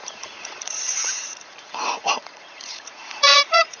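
Spinning reel's drag clicking in irregular runs as a big black sea bream pulls line. A brief hiss about a second in, and a short, loud two-part pitched cry about three and a half seconds in.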